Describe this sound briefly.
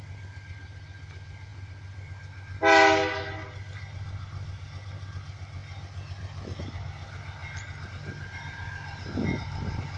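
A GE C44-EMi diesel-electric freight locomotive approaching, its engine drone growing steadily louder as it nears.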